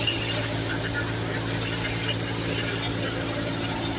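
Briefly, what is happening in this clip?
Wheat thresher running steadily, a constant mechanical rattle over a low hum, with threshed grain pouring from its outlet chute.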